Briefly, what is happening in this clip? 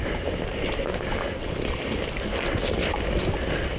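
Wind and movement rumbling on a helmet-mounted camera's microphone while riding a mountain unicycle down a rocky trail, with scattered light clicks and knocks from the ride over the rocks.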